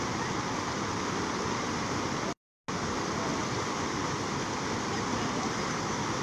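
Steady rushing of a swollen, flooded river's muddy water flowing fast past the bank. The sound cuts out completely for a moment about two and a half seconds in.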